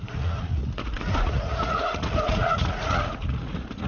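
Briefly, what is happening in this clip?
Mountain bike descending a rough trail: tyres rolling and knocking over rocks, roots and the slats of a wooden boardwalk, with the bike rattling and wind on the helmet camera's microphone.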